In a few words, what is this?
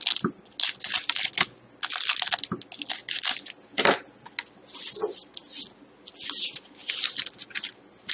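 card wrapper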